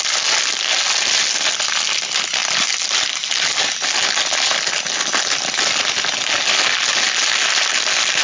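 Plastic blind bag crinkling as hands squeeze and work it open, a dense run of crackles close to the microphone.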